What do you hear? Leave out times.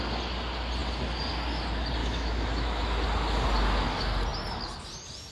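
Common swifts and house martins calling: many short, shrill, high-pitched calls repeated throughout.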